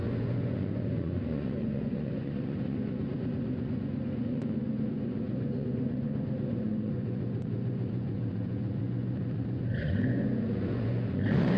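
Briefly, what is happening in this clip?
2000 Ford F-150 engine running through a Flowmaster Super 40 dual exhaust: it idles steadily.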